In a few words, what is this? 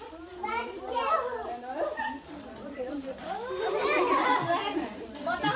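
crowd chatter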